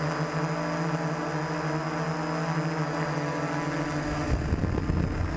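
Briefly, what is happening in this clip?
Lift motors and propellers of a VTOL fixed-wing drone hovering, heard from its own onboard camera.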